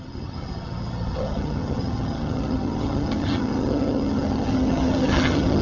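Hyundai 2.0-litre 16-valve four-cylinder engine running steadily without revving, its sound growing louder toward the end as the tailpipe comes closer. A brief rustle is heard near the end.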